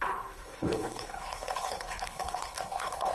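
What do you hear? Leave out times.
Wooden spatula stirring a runny egg mixture in a glass bowl. Wood knocks and scrapes against the glass.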